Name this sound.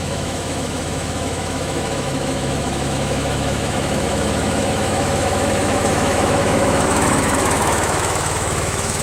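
lawn mower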